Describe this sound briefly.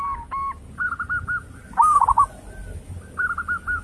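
Zebra dove (perkutut) singing: phrases of rolling, trilled coos repeated over and over, with a couple of short pauses.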